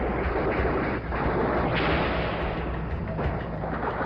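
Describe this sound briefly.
Loud, sustained gunfire on old news-film sound.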